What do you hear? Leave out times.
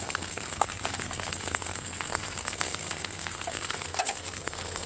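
Pot on a camp stove cooking, a steady hiss with small scattered pops, over a steady high insect trill.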